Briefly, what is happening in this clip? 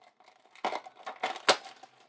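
Trading card box and its wrapping being handled and opened by hand: scattered crinkles and tearing with a handful of sharp clicks.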